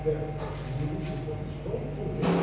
Barca de Alva, Portugal
Gravacao binaural em Barca de Alva. Mapa Sonoro do Rio Douro Binaural recording in Baraca de Alva, Portugal. Douro River Sound Map